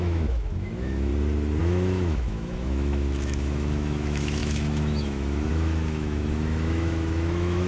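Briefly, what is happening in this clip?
Can-Am Maverick X3 X RC Turbo RR's turbocharged three-cylinder engine pulling the side-by-side along a snowy trail.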